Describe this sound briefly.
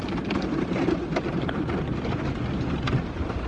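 Automatic car wash heard from inside the car: water spray drumming on the roof and windows over the wash machinery's steady loud rumble.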